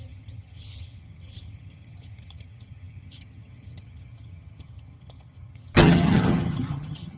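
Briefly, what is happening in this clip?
A firecracker goes off under a clay pot with one loud bang that blows the pot apart.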